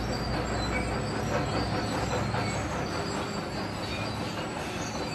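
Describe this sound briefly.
Crawler bulldozer working under load, its diesel engine running with a steady low note and its steel tracks clattering and squealing as it pushes crushed rock.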